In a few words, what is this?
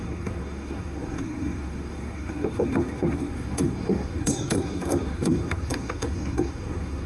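snap ring pliers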